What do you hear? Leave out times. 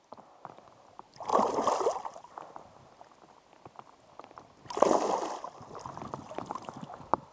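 River water sloshing and splashing around hands holding an Atlantic salmon in the current for release.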